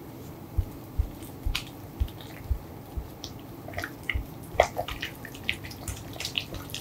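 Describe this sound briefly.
Silicone spatula mixing softened cream cheese in a glass bowl.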